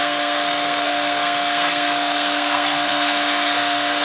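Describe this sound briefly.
Brush-tip felt marker rubbing and scratching across paper as an area is coloured in, over a steady hum.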